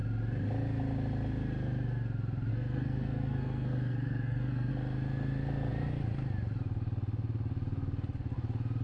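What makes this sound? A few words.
motorcycle engine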